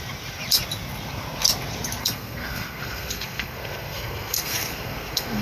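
Scissors snipping through the stalks of flowering mustard greens: five short, sharp snips at uneven intervals.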